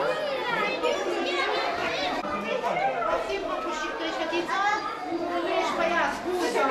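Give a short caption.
A crowd of young children chattering and calling out at once, many high voices overlapping with no single clear speaker.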